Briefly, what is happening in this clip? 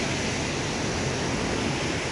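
Surf breaking and wind rushing over the microphone, with a vehicle engine running steadily underneath.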